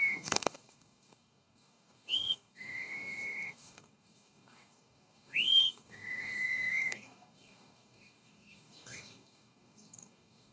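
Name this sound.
whistle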